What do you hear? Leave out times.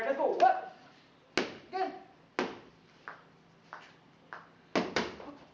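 Boxing gloves smacking focus mitts in irregular single punches and quick two- and three-punch combinations, with voices talking between the strikes.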